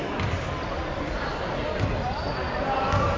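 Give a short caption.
A basketball bouncing repeatedly on a gym floor during a game, with many short sharp knocks and voices of players and spectators throughout.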